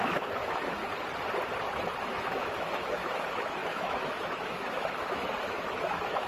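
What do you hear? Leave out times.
Stream water rushing and splashing over boulders in a small cascade.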